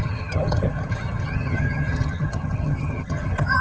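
Wind rumbling on the microphone in open air, with a few faint short bird calls and a soft knock or two.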